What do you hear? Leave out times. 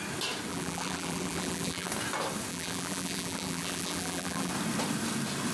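Diced beef and garlic sizzling in an oiled frying pan over a gas wok burner, steady throughout.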